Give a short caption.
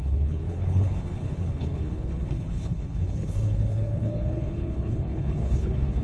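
Great Wall Florid 1.5 VVT heard from inside the cabin while driving: a steady low rumble with a whine that slowly rises and falls in pitch. This is a noise that grows as the car gets faster, which the mechanic puts down to either the gearbox or the power-steering pump running low on oil.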